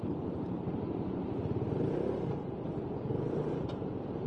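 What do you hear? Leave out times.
Motorcycle engine idling steadily while stopped in traffic, a low, rapid pulsing, with other vehicles' engines around it.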